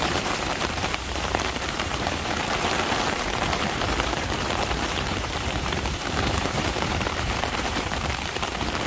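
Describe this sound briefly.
Heavy rain pouring onto paved streets, a steady even hiss with no let-up.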